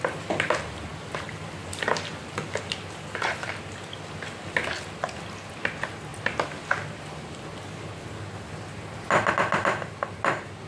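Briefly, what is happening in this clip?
A spoon stirring and mashing pork belly and boiled egg yolks into the dressing in a plastic bowl: wet mixing with scattered scrapes and clicks against the bowl.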